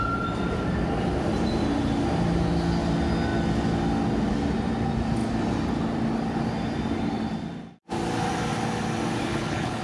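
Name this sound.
subway train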